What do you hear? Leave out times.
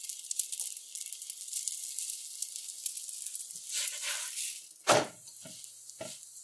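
Oiled roti sizzling steadily on a hot cast-iron tawa.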